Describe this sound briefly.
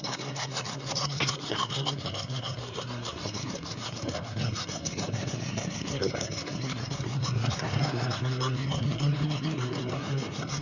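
Flat steel hand file rasping back and forth across the edge of a dull steel axe head, sharpening the bit, with a steady low hum underneath.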